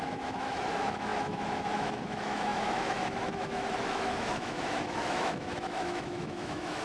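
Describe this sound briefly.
A river boat's engine droning steadily, with water rushing along the hull and wind buffeting the microphone.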